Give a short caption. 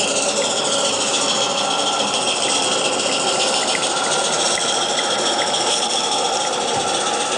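Garden-scale live-steam locomotive running with a train of coaches: a steady hiss and rumble of the engine and the wheels on the track.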